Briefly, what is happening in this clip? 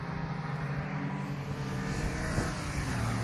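Alfa Romeo saloon race cars running at speed on the track, engines droning steadily.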